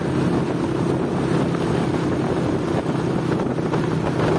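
Motorcycle engine running at a steady cruising speed, with wind buffeting the microphone.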